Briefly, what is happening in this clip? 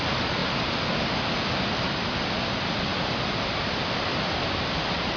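Cascading stream in flood, swollen by tropical-storm rain: a loud, steady rush of white water.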